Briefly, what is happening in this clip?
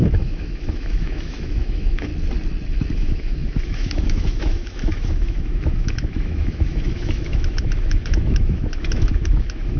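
Mountain bike rolling along a dirt singletrack: a steady low rumble of tyres and wind on the microphone, with frequent small clicks and rattles from the bike over the rough trail.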